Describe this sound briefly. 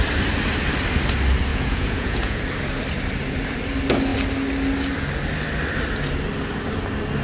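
City street traffic: motor vehicle engines running with a steady low rumble and a droning hum that fades in and out.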